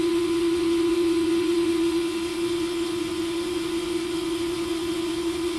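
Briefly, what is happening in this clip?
WORX WX240 mini cordless electric screwdriver running free with no load, its small motor giving a steady whine as the bit spins at about 320 rpm.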